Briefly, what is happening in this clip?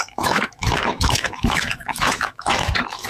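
Doberman eating raw meat and frozen berries off a plate: a steady run of wet chewing and crunching bites.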